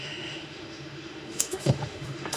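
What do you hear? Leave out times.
Pet nail clippers snipping a cat's claws: a few separate sharp clicks.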